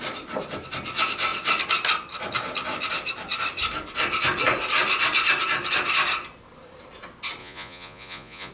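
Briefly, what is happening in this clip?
Hand wire brush scraping rust and crust off a 1957 Chevy pickup's frame rails, in runs of fast back-and-forth strokes.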